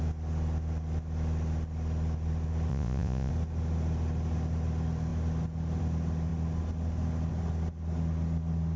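Piper Warrior III's four-cylinder Lycoming engine and propeller at full takeoff power during the takeoff roll, a steady drone heard from inside the cabin.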